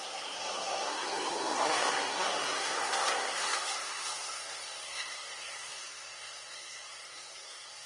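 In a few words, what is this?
ambience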